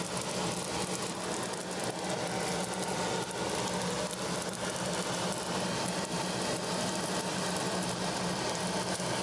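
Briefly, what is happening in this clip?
Buns frying in hot oil in a frying pan, with a steady sizzle and a constant low hum under it.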